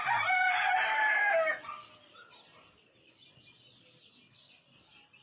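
A rooster crows once, a long call of nearly two seconds that starts just after the opening and drops slightly in pitch as it ends. Faint clucks and chirps from other chickens follow.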